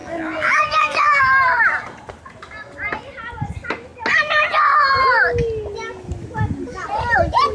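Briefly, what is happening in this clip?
Young children's high-pitched voices at play.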